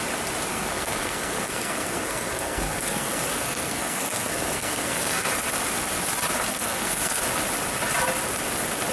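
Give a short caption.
Char koay teow noodles sizzling steadily in a hot Lodge cast iron skillet.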